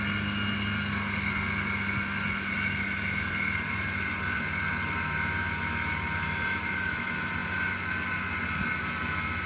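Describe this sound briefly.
RC airplane outrunner motor spinning a rotor in a battery-charging rig, running steadily: an even electric whine of several high tones over a low hum.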